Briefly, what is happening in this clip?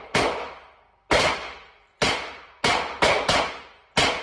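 Small clicks of cartridges being pressed into a pistol magazine over a low rumble.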